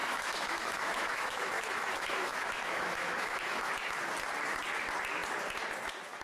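A crowd applauding steadily, a dense patter of many clapping hands, fading out shortly before the end.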